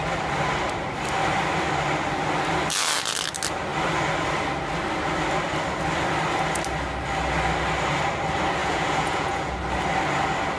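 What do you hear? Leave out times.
Steady machinery hum around a vertical packaging machine, with a low throb that comes and goes.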